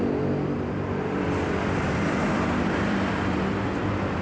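A loud, steady engine running; its even hum turns rougher and noisier about a second in.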